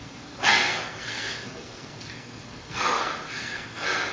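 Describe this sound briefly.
A man breathing hard, with a loud forceful exhalation on each barbell thruster.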